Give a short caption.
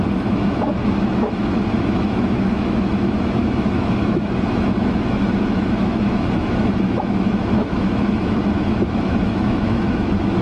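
Steady rushing of a Honda CR-V's defroster fan blowing at full blast inside the cabin, mixed with the car's driving noise as it rolls over snow.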